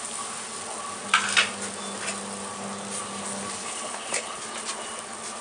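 Thickened jaggery syrup simmering in an aluminium kadai: a steady low hiss, with a low buzz that comes and goes and two light clicks, about one and four seconds in.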